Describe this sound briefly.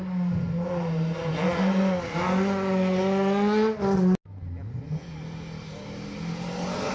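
Historic racing cars accelerating hard up a hill road through a hairpin, one after another, engines revving with pitch rising and falling through the gears.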